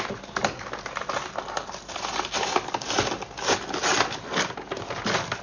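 Thin white wrapping paper crinkling and rustling in a quick, irregular run of crackles as a gift box is unwrapped by hand.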